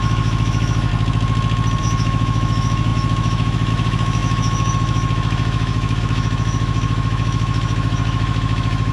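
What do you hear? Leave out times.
Zen-Noh ZB6000 compact tractor engine running.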